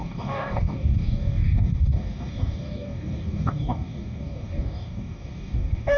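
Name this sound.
rooster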